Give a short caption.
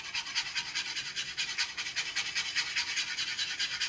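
A wire whisk beating a simmering cream sauce in a skillet, its wires scraping and rattling rapidly and steadily against the pan.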